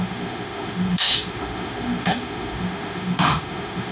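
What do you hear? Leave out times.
Stainless steel ladle scraping and clinking against a stainless steel pan while stirring soup.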